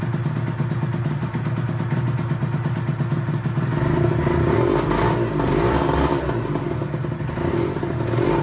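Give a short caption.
Honda NSR250R SP two-stroke V-twin idling steadily.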